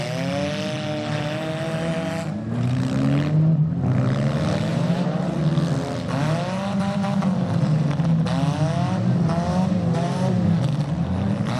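Several demolition derby car engines revving at once, their pitches rising and falling over one another without a break.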